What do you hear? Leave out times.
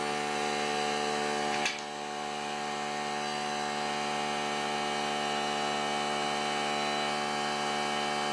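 Small Harbor Freight kit air compressor running steadily.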